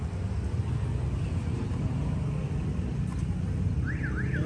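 Steady low rumble of street traffic and engines. Near the end comes a short, high, fast up-and-down warble.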